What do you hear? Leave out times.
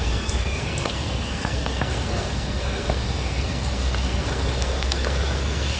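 Spring woodland ambience: small birds chirping and calling faintly, over a steady low rumble, with a few sharp ticks and snaps.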